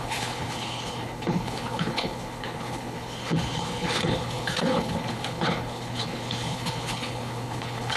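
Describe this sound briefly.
Plastic snap-clips of a 5G home internet gateway's outer housing clicking and snapping as its side panel is pried and worked loose.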